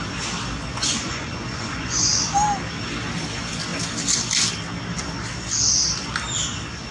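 Short, high-pitched animal calls and chirps a few times over a steady outdoor hiss, with one brief arched call a little over two seconds in and a few sharp clicks.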